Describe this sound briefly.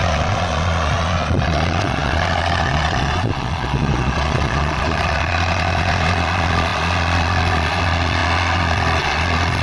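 Swaraj 834 XM tractor's three-cylinder diesel engine working hard to pull a fully loaded trolley of about 70 sacks, its engine speed rising and falling.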